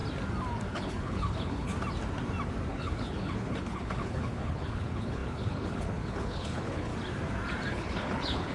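Small birds chirping repeatedly in short calls over a steady background hum.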